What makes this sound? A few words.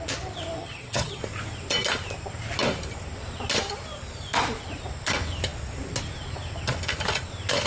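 tool strikes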